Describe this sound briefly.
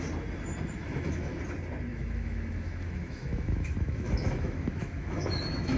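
Tram running, heard from inside the car as a steady rolling noise.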